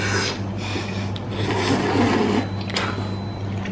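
A person slurping ramen noodles off chopsticks, in two or three noisy slurps.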